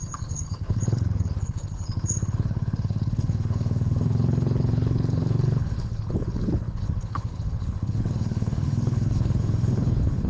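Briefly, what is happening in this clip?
Motorcycle engine running steadily while riding along, its note dipping and picking up again a few times.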